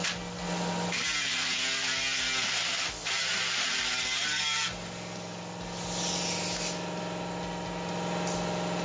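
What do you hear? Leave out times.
Handheld pneumatic reciprocating air saw cutting through the sheet-steel top dash rail of a classic Mini.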